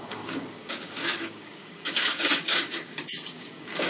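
Cutlery clinking and scraping on crockery as food is served onto a plate: scattered light clicks and scrapes, busier in the second half, with one sharp click near the end.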